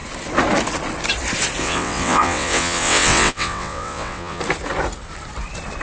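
Chickens pecking and tugging at a pile of fresh green leaves and stems, a run of quick pecks and leafy rustling. One short hen call about two and a half seconds in.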